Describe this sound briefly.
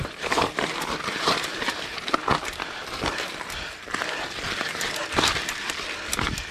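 Mountain bike rolling over a loose, stony dirt track: the tyres crunch on the rocks and the bike rattles with many irregular sharp knocks.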